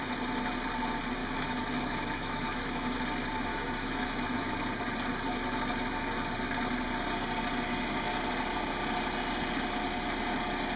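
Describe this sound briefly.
Wood lathe running with a bowl gouge hollowing the inside of a green pear-wood bowl, peeling off long ribbons of shavings.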